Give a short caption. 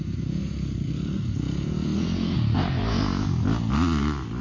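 Motocross dirt bike engines revving up and down over and over as the riders work the throttle through the jumps and turns. The sound changes abruptly a few times.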